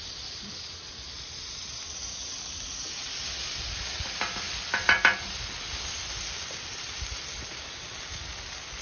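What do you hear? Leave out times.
Butter and oil sizzling on a hot flat-top griddle.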